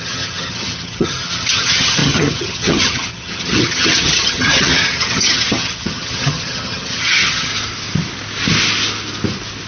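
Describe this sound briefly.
Footsteps and scuffs on a rocky cave floor, with irregular knocks, clicks and scrapes as a person clambers over stone and grit.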